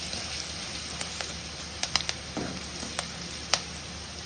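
Boiled potatoes and ground spices frying in ghee in a kadhai: a steady soft sizzle as the masala is roasted, with a few sharp clicks scattered through it.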